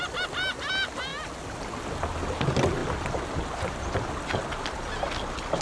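Outdoor waterside ambience: a quick run of short chirping bird calls, about five a second, in the first second and a half. A few sharp knocks follow, one near the middle and one near the end.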